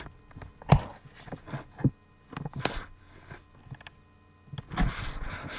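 Handling noise from a webcam being moved about: several sharp knocks and bumps with rustling in between, over a faint steady electrical hum.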